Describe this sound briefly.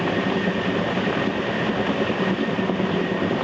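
Mi-10 flying-crane helicopter hovering close overhead: the loud, steady din of its twin turboshaft engines and large five-blade main rotor, with a thin, steady high whine running through it.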